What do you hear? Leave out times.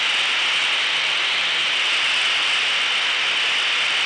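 Rushing airflow over a camera mounted on the tail of a Van's RV-7A light aircraft in flight.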